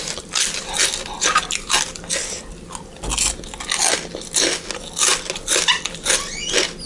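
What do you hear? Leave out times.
Close-miked chewing of crunchy pig ears: an uneven run of sharp crunches and bites, close and loud into the microphone.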